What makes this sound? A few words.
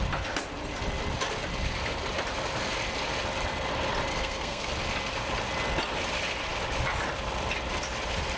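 machinery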